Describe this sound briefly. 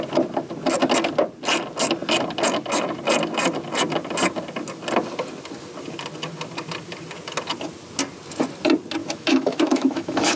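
Hand socket ratchet clicking in quick runs with short pauses, backing off the fasteners that hold a 1967 Firebird's taillight assembly.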